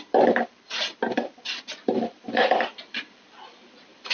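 Pumpkin being cut into chunks with a knife held over a saucepan, the pieces dropping into the pan: a string of about eight short, irregular knocks and cuts.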